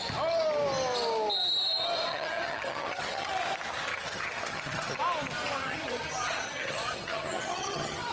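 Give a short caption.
Indoor basketball game sounds in a large, echoing gym: a basketball dribbling on the hardwood court amid many voices of players and spectators talking and calling out, with a few short high squeaks scattered through.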